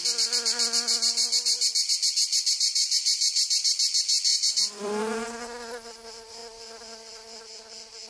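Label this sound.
insects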